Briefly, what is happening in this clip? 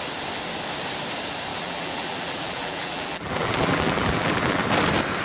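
Steady rushing noise of a french-fry freezing line: conveyor machinery and the air blowers of a fluidized IQF freezer.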